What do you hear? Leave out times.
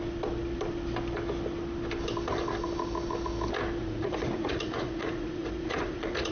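Pioneer PL-707 turntable running with its platter off: a steady hum with scattered sharp clicks from the mechanism being handled.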